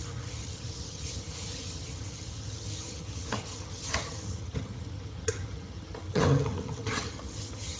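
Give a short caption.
A cloth being wiped across a small wooden side table's top to spread furniture polish, a soft rubbing.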